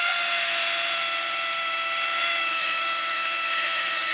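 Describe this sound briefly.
Hover:bit hovercraft's small electric motor and propeller spinning up under throttle from a micro:bit remote, giving a loud, steady whine.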